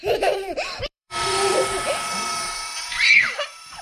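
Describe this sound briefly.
Young children squealing and laughing excitedly.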